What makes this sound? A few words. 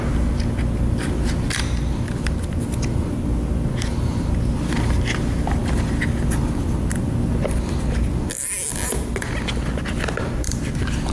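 zip tie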